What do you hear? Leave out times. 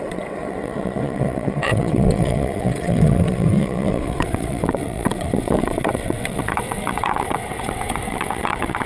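Muffled underwater noise picked up through a camera's waterproof housing.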